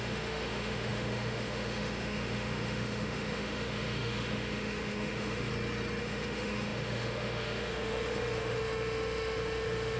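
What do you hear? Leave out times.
Ship's engine-room machinery running: a steady drone with a constant low hum.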